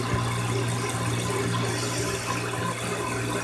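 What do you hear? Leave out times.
Aquarium filter running: a steady wash of moving water with a low, even hum underneath.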